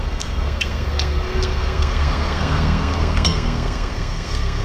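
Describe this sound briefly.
Close-up eating sounds: a scatter of sharp clicks and ticks as a metal spoon works in a glass bowl of greens and a handful of greens is eaten.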